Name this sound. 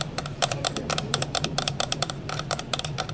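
fingernail tapping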